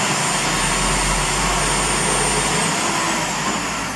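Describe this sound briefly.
A few sharp knocks.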